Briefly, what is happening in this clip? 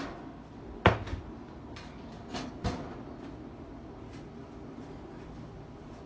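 Offscreen kitchen clatter as a casserole dish is taken out of a small oven: a few scattered knocks and clunks.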